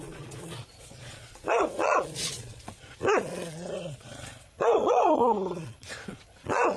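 A dog singing: a run of about five loud howling barks, each sliding down in pitch, the fourth drawn out longer than the others.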